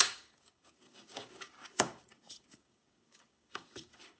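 Flathead screwdriver prying at the seam of a glued plastic power-bank case: scraping and rubbing, with two sharp loud cracks, about a third of half a second in and about one and a half seconds in, and a few smaller clicks near the end.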